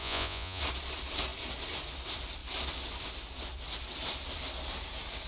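Thin plastic carrier bag rustling and crinkling as it is handled, in short irregular crackles over a low steady hum.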